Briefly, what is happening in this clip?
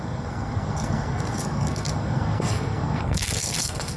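Dry fallen leaves crackling as they are crushed on asphalt. There are a few small clicks early.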